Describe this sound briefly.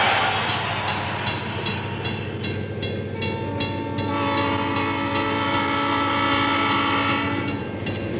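Diesel locomotive's air horn sounding several long blasts, with short gaps between, over the engine's steady low rumble and a regular clicking of the wheels on the rails.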